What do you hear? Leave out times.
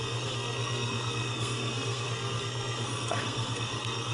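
Steady low hum and hiss, with a few faint light clicks as a ballpoint-pen tube is poked into a desktop PC's rear audio jack to reach a broken headphone-plug tip stuck inside.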